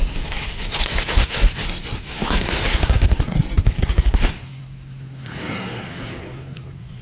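Small rubbery balls squeezed and rubbed in the hands right at the microphone: a fast run of crackling clicks that grows denser and louder, then stops about four and a half seconds in, leaving a faint hiss. A low steady hum runs underneath.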